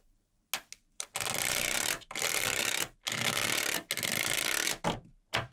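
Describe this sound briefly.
Small magnetic balls clicking and clattering as they are snapped together and handled by hand, in dense clusters of sharp clicks.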